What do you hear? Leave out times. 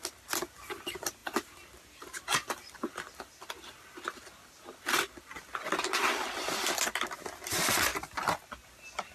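A cardboard headphone box and its packaging being handled and opened: scattered clicks and taps.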